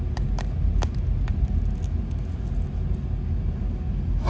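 Steady low rumble of a car's cabin, with a few sharp clicks in the first second and a half and another near the end.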